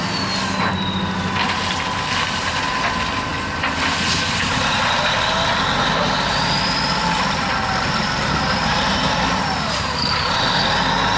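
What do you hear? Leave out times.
Clark Michigan 475B wheel loader's diesel engine working under load as it lifts its bucket over a dump truck.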